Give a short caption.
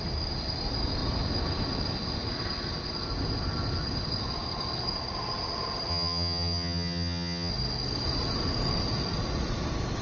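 Pipe welding turning roll with helical gear drive running, its rollers turning a pipe with a steady high-pitched whine and squeal over mechanical noise.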